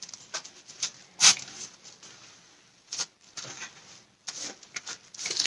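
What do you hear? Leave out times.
Paper towel rustling and crinkling as a gloved hand wipes over skin, in a dozen or so short, irregular scuffs.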